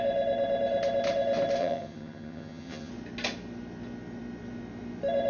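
Telephone ringing twice, each ring a rapid bell trill of about two seconds, with a sharp knock between the rings.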